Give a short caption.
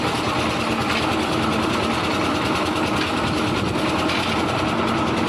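Engine-driven lift concrete mixer running steadily, a continuous mechanical drone with a few light clanks.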